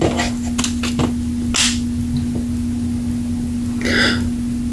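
A few faint clicks, the loudest a little under two seconds in, as the activation buttons on each end of the hourglass prop are pressed, over a faint steady low hum. A brief soft hiss near the end.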